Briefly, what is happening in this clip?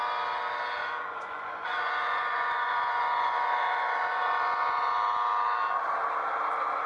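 Model diesel locomotive's sound unit sounding a multi-chime air horn in four blasts, the last two long.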